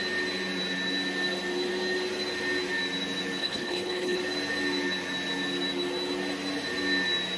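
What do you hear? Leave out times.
Upright vacuum cleaner running steadily on carpet, a constant motor hum with a steady high whine over the rush of air.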